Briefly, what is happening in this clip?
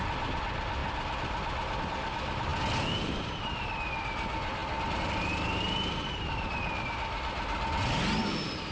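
Freshly rebuilt Ford 7.3 L Powerstroke V8 turbodiesel running on an engine stand just after its first start.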